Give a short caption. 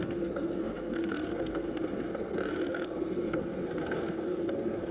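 A bicycle climbing slowly, heard from a camera mounted on the bike: steady tyre and wind noise with a faint regular pulse and a few sharp clicks.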